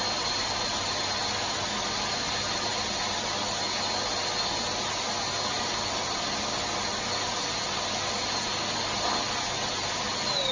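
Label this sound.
balloon pump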